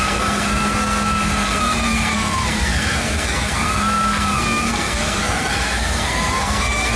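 Stepper motors of a homemade CNC pen plotter whining as the pen carriage travels, the whine gliding slowly up and down in pitch as the axes speed up and slow down, over a low steady hum.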